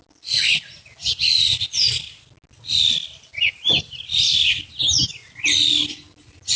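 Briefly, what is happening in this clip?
A group of songbirds chirping and calling in the trees: many short, high-pitched calls with quick up-and-down glides, overlapping one another.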